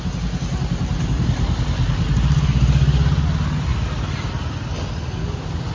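Road traffic: a motor vehicle engine running past close by, growing louder about two and a half seconds in and then fading.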